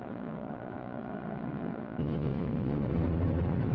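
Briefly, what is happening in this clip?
Diesel-hauled trains running past on the track, a steady rumble of wheels on rails with some rhythmic clatter.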